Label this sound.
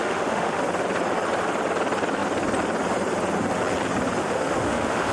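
helicopter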